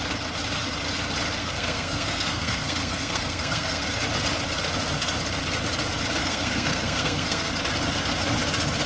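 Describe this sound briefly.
Diesel tractor engine running steadily while driving a front-mounted reaper binder through standing wheat, growing gradually louder as the machine comes closer.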